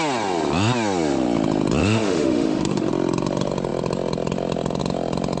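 Gas chainsaw revving: held at high throttle, then dropping and revving up and down twice more, before settling into a ticking idle for the last few seconds.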